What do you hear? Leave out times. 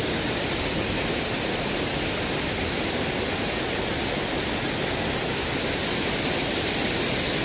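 Water rushing over a river weir: a loud, steady, even rush of falling and churning water.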